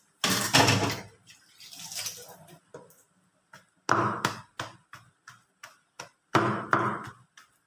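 Stone pestle pounding boiled taro and grated coconut in a plastic basin: a series of dull thuds and sharper knocks, coming in irregular clusters as the taro is mashed.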